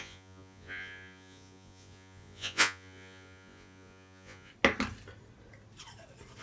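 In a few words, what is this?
toothbrush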